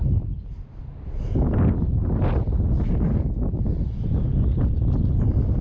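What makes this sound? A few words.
wind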